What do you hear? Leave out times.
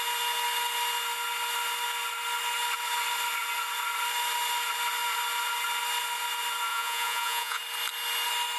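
Wood lathe and dust collector running steadily, a constant whine over a rushing hiss of air.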